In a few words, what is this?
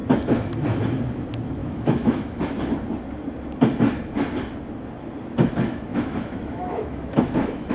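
train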